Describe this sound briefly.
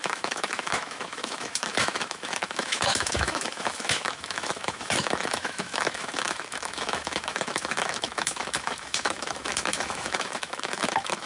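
Hatchet splitting firewood.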